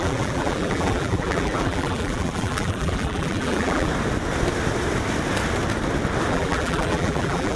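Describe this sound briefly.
Nissan 370Z's 3.7-litre V6 with an aftermarket catback exhaust pulling hard around an autocross course, heard from inside the cabin over heavy road and wind rumble.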